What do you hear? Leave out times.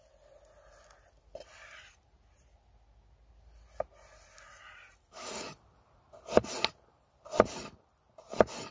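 Large kitchen knife cutting fresh ginger root on a wooden cutting board.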